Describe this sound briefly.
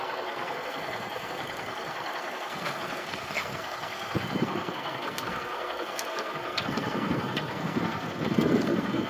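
Motorcycle engine idling steadily.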